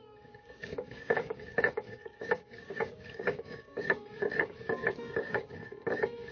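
Stone roller rocked and rubbed over a flat stone grinding slab (sil-nora), crushing whole panch phoron spices in short gritty strokes about two a second. This is a coarse, light crush, not a fine grind.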